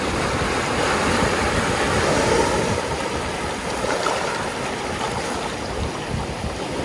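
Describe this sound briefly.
Gentle ocean surf washing in over scattered lava rocks and lapping onto a sandy shore.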